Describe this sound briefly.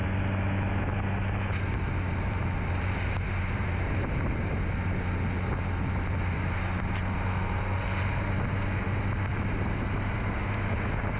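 1964 MG Midget's four-cylinder engine running steadily while driving, with road and wind noise.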